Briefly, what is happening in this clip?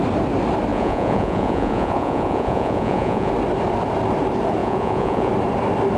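Osaka Municipal Subway train pulling into an underground station.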